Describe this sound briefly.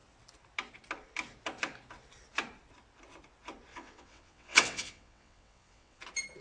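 Irregular clicks, taps and small metallic rattles from a screwdriver working the screws and wiring on the scanner plate of an Océ PlotWave 300 wide-format printer.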